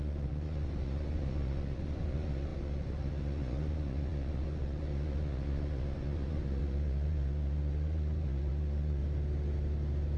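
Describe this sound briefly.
Cessna 172's piston engine and propeller running steadily in flight, heard from inside the cockpit.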